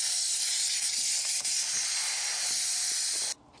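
CO2 cartridge inflator with a 16 g cartridge discharging at a bicycle tyre valve: a loud steady hiss that cuts off suddenly near the end. The discharge failed to inflate the tyre.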